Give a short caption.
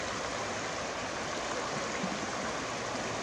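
Shallow river water rushing steadily over rocks and riffles.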